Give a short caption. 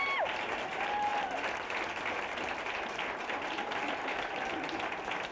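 Audience clapping steadily.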